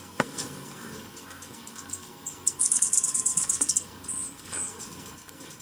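Hummingbirds squabbling over a nectar feeder: a rapid, high-pitched chattering run lasting about a second, starting a little before halfway, followed by a couple of short high chips. A single sharp click sounds near the start.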